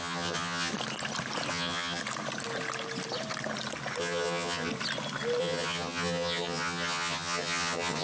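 A litter of five-week-old giant schnauzer puppies lapping and slurping from a shared feeding pan: a dense run of small wet clicks, with four short whines in the middle.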